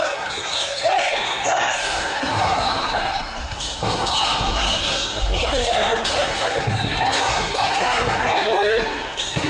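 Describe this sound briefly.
Basketball game in a gym: a ball bouncing on the court with repeated short thuds, amid indistinct shouts and chatter from players and onlookers, echoing in a large hall.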